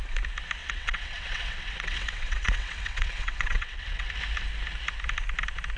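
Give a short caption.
Mountain bike riding fast down rough singletrack: tyres on dirt and stones, with a steady stream of small knocks and rattles from the bike, under a heavy rumble of wind buffeting the camera's microphone.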